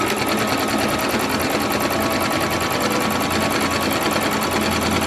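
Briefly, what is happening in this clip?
Electric sewing machine sewing a straight stitch at a fast, even pace.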